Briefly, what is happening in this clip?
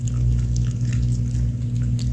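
Mini Aussiepoo gnawing on a soft, antler-shaped venison chew treat held in her paws, with irregular small crunches and clicks as she breaks off chunks. A steady low hum runs underneath.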